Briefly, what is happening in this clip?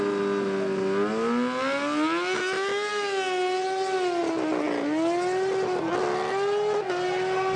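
Sport motorcycle engine launching off the drag-strip start and accelerating hard through the gears: the pitch climbs.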